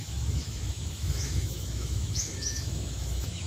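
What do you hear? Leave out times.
Outdoor ambience: a steady low rumble with about half a dozen short, high bird chirps scattered through it.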